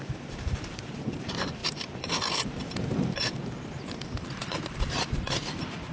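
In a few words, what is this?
meat handling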